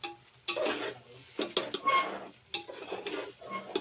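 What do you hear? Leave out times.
Metal spatula scraping and clanking against the sides of an aluminium pot as fried rice is stirred and tossed, in quick irregular strokes.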